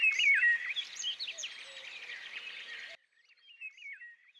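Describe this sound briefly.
Birdsong.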